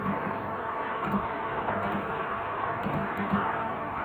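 About seven soft, irregularly spaced clicks from a computer mouse and keyboard, over a faint steady hiss and hum.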